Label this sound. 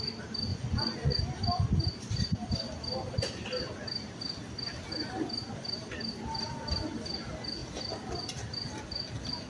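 cricket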